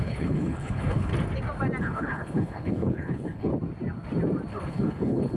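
Engine and road noise heard from inside a moving vehicle, with wind buffeting the microphone through an open window. Brief indistinct voices are heard about two seconds in.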